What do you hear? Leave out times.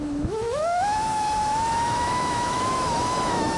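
FPV quadcopter's brushless motors whining.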